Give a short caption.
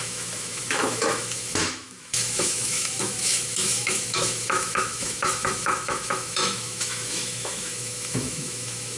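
Diced vegetables and tomato paste sizzling in oil in a stainless steel saucepan while a wooden spoon stirs and scrapes against the pan bottom in quick strokes. The stirring comes in two spells.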